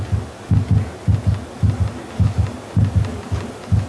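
Low double thumps in a steady lub-dub rhythm, like a heartbeat, about seven pairs a little over half a second apart, starting and stopping suddenly.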